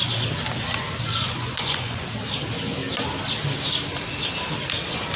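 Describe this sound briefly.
Scattered sharp clicks and taps of a motorcycle throttle cable and its handlebar fittings being handled and fitted, a few of them louder. Faint bird chirps and a low steady hum run underneath.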